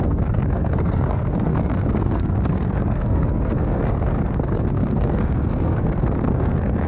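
Bass boat running across open water: a steady outboard motor and hull-and-water noise, under heavy wind rumble on the microphone.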